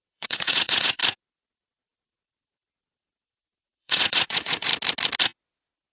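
Two short bursts of rapid, sharp mechanical clicking, several clicks a second, with dead silence between: the first burst starts just under half a second in and lasts under a second, the second starts about four seconds in and lasts just over a second.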